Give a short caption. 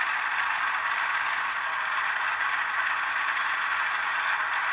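ALCO 244 turbocharged diesel prime mover sound from a TCS WOW DCC sound decoder, played through the model locomotive's small speaker.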